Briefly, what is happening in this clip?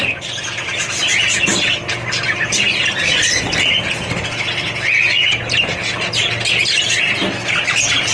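A flock of budgerigars chattering and chirping without a break, with now and then a short flutter of wings.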